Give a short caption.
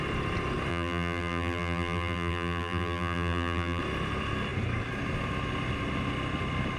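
Off-road vehicle engine running steadily under way, with a constant high whine over its low drone.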